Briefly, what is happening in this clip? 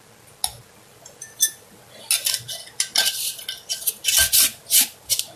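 Metal screw band being twisted down onto the threads of a glass mason jar.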